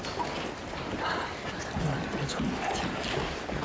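Footsteps clicking irregularly on a hard floor, with a low murmur of voices behind them.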